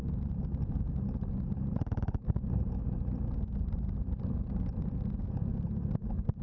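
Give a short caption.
Motorcycle engine running steadily while riding a gravel road, heard from the camera rider's own bike. Its drone shifts pitch a few times with the throttle, with wind on the microphone and a few sharp knocks.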